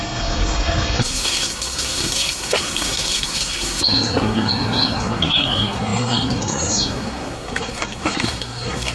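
Outdoor ambience with small birds chirping, short high calls repeated in the middle stretch. A steady hiss comes before them, and a few light clicks near the end.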